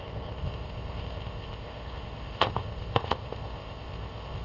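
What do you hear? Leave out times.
Bicycle rolling along a crushed-gravel trail.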